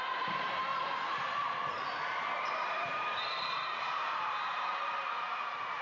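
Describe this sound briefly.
Volleyball gym during a rally: the ball being struck, sneakers squeaking on the sport court, and many players' and spectators' voices calling out, all echoing in a large hall.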